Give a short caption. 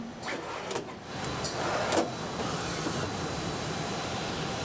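CNC lathe.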